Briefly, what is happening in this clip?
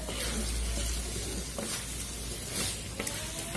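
Beef curry sizzling in a metal karahi while a spatula stirs and scrapes the meat around the pan, with frequent light clicks and scrapes over a steady sizzle. The meat is being browned down (kosha) in a thick masala, stirred so it doesn't stick to the pan and burn.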